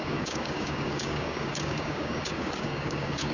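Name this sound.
socket wrench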